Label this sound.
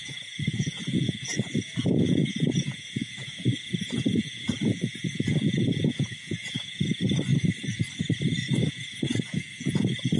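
cricket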